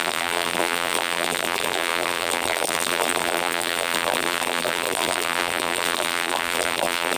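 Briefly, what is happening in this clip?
A cow being milked by hand, streams of milk squirting into a small metal bowl: a steady spattering hiss.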